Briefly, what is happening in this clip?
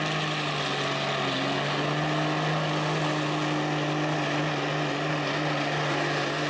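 Heavy diesel semi-truck engine at full throttle dragging a pulling sled.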